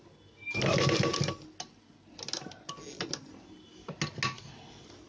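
Sewing machine running a short burst of stitches, about a second long, as a folded edge of blouse fabric is stitched down. Several softer, shorter clatters follow, and two sharp clicks come about four seconds in.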